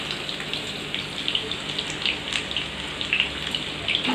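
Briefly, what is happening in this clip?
Chicken nuggets deep-frying in a kadai of hot oil: a steady sizzle made of many small crackles and pops, with a few sharper knocks now and then.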